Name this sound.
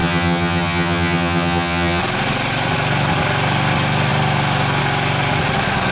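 edger engine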